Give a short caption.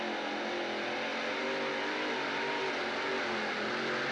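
Multi-engine modified pulling tractor running at the starting line.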